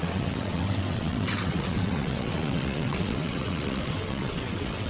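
Steady low hum and rumble of supermarket background noise, with a couple of faint clicks.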